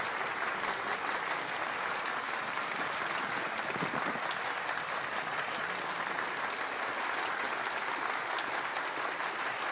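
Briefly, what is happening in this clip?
A crowd of guests applauding steadily, many hands clapping in a dense, even patter.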